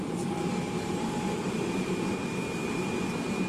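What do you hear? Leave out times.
GTO-thyristor VVVF inverter and traction motors of a Hyundai Precision-built subway EMU under power on the DC overhead supply, over the rumble of the wheels on the rails.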